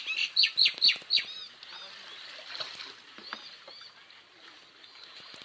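A bird calling in a quick run of sharp, falling notes, about three a second, for the first second and a half, then fainter calls. Underneath, light splashing and handling of a wet cast net with fish in it.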